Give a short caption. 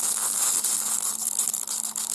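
MIG welder plug-welding sheet steel: the arc gives a steady buzz in three long runs.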